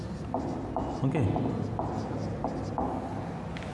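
Marker pen writing on a whiteboard: a string of short, sharp strokes and taps of the tip as a word is written out, ending before the last second.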